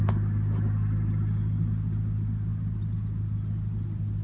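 Car engine idling with a steady low hum, and a single sharp click about a third of a second in.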